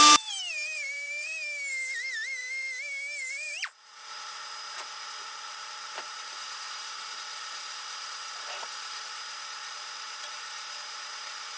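Small cutoff-wheel tool whining with a wavering pitch as it cuts into the bearing retainer ring on an axle shaft, then stopping abruptly about four seconds in. A faint steady hum remains until the tool starts again near the end, its whine falling in pitch as the wheel bites the ring and throws sparks.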